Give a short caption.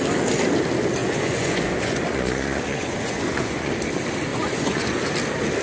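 Wheels of rolling suitcases rumbling steadily over rough asphalt as they are pulled along.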